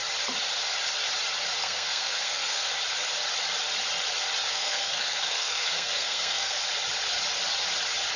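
Onion, green chilli and tomato frying in coconut oil in a pan, a steady sizzle.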